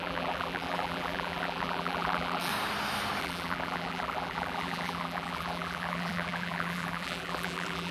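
Steady road traffic noise from passing trucks and cars, with a continuous engine drone running under the tyre noise.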